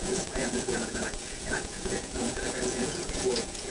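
Muffled talking in the background, voices too indistinct to make out words.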